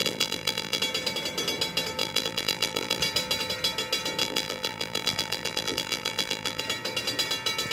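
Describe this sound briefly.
Railroad grade-crossing warning bell ringing in rapid, evenly spaced dings.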